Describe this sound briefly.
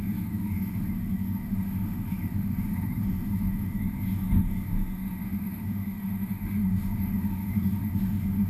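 Car driving slowly on a narrow country road, heard from inside the cabin: a steady low rumble of engine and tyres on the road, with a few short bumps.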